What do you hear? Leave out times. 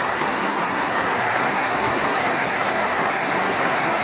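Mountain river swollen by heavy rain, its high water rushing in a loud, steady, unbroken noise.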